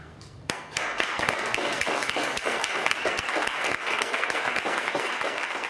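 Audience applauding. The clapping breaks out suddenly about half a second in, after a hushed room, and carries on dense and steady.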